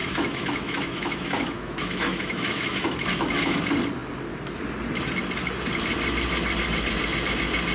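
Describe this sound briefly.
Sewing machine stitching a pocket flap in place through jacket fabric. It runs in stretches.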